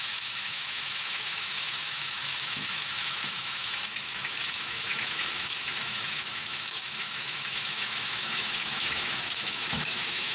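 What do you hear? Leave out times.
Sliced onion and bacon bits sizzling in a frying pan, a steady high hiss, while a wooden spoon stirs through them with scattered clicks and scrapes against the pan.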